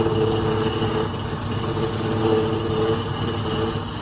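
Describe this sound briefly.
Wood lathe running with a flat steel scraper held against the face of a spinning palm-wood disc, a steady motor hum under a loud uneven scraping.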